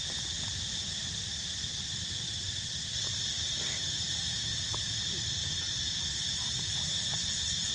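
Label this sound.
insects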